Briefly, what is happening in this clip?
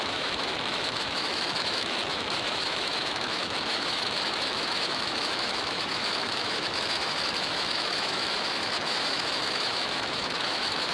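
Steady rushing wind and road noise on the microphone of an action camera mounted on a motorcycle riding at road speed.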